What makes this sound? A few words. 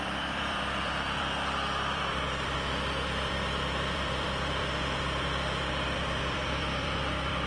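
sawmill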